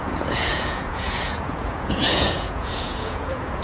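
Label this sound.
breathing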